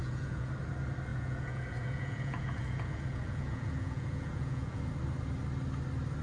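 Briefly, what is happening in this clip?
A motor vehicle's engine and road noise heard from inside the cabin while driving: a steady low drone.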